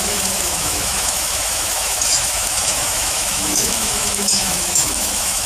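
Batter-coated onion rings deep-frying in hot oil in a wok: a soft, steady sizzle with a few small crackles. It cuts off abruptly near the end.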